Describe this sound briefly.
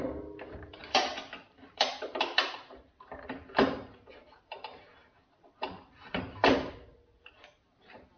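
Hand tools and metal parts being handled: irregular clinks, clicks and knocks, a few ringing briefly.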